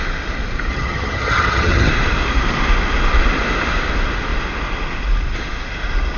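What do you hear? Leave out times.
Ocean surf washing up the beach in repeated swells, with wind on the microphone giving a few brief low thumps.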